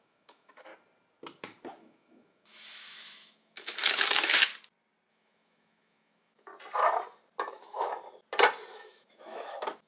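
Hard plastic being handled: light clicks, a short smooth swish, then a loud rasping slide about three and a half seconds in. After that comes a run of scrapes and clacks as the plastic drawers of a small stacking storage box are pulled out.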